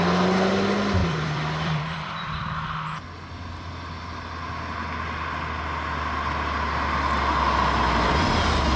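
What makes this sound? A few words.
car engine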